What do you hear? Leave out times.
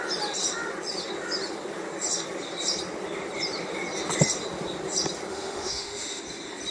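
Honey bees humming steadily from an open hive box full of bees on the frames.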